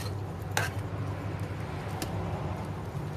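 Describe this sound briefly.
Sliced eggplant cooking in a little water in a pan, sizzling and bubbling, while a spatula stirs and scrapes against the pan with scattered clicks. A steady low rumble runs underneath.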